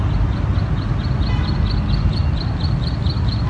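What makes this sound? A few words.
animal call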